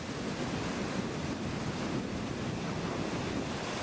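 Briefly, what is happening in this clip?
Whitewater rushing down a steep granite slide and drop: a steady, even rushing noise with no letup.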